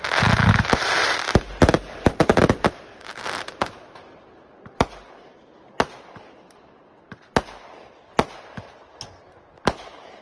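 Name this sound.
fireworks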